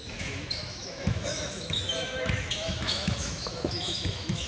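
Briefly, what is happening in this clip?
Basketball bouncing and dribbling on a hardwood gym floor during play, the thuds echoing in a large hall, over indistinct voices of players and spectators.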